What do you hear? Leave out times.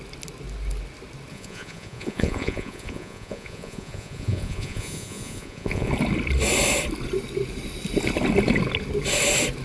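Scuba diver breathing through a regulator underwater.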